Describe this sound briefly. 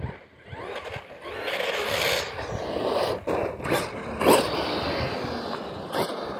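Arrma Big Rock V3 RC truck driving hard over loose gravel: tires scraping and spraying grit.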